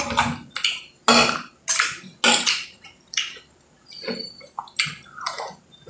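Close-up eating sounds: faint chewing mixed with a spoon and fork scraping and tapping on a plate. The sounds come as a string of short, irregular noisy strokes, the loudest about a second in.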